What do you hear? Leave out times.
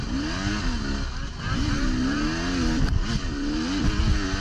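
Dirt bike engine revving, its pitch rising and falling as the throttle is opened and closed.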